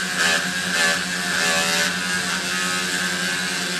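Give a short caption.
Electric dog-grooming clippers buzzing steadily as they shear a dog's long coat.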